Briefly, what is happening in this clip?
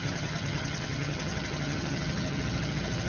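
Tecumseh single-cylinder engine on a Craftsman wood chipper running steadily after a carburettor cleaning, its speed hunting a little at low throttle.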